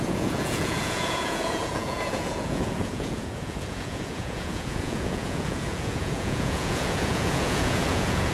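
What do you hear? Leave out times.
Freight train cars rolling past on the rails.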